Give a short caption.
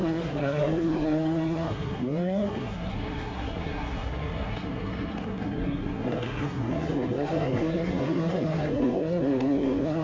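KTM 250 SX two-stroke motocross engine being ridden hard, its pitch climbing and falling again and again as the throttle is opened, closed and the gears are shifted.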